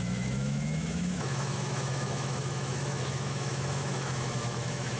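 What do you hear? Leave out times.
Off-road jeep's engine running under load while the vehicle is stuck in mud.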